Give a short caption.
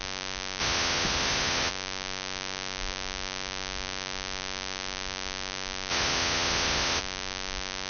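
Steady electrical mains hum with a stack of even overtones over a constant hiss, unchanging throughout.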